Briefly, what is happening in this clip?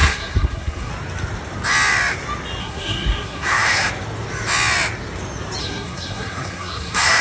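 Hooded crows cawing.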